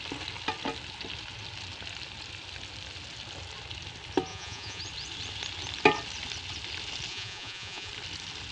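Bitter gourds (karela) sizzling as they fry in hot ghee in an aluminium karahi, being browned so they lose their bitterness. A steady crackling hiss runs throughout, with a few sharp clicks of a metal spatula against the pan as they are turned.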